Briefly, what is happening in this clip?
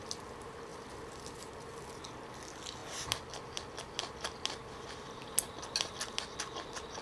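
Close-miked chewing of a mouthful of red leaf lettuce wrapped around soy-marinated raw salmon.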